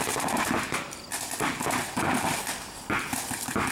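Paintball markers firing in irregular volleys of sharp pops, with balls striking the inflatable bunkers.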